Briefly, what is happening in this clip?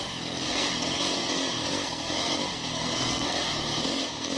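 Yamaha dirt bike engine revving up and down with the throttle while ridden fast over rough singletrack, with short clatters from the bike over the bumps.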